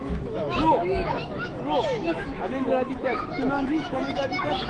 Rue Jean Macé, Bergerac, France - Listening to Bergerac FC v Andrezieux from behind the dugout
Listening to Bergerac FC v Andrezieux in the CFA National 2 from the gravel path behind the dugout. I made this recording with my Tascam DR-40.
18 August 2018